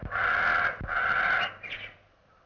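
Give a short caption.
Crow cawing: three long, loud, harsh caws in quick succession.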